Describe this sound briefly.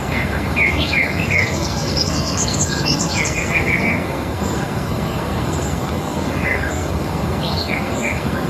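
Small birds singing over the steady rush of a river.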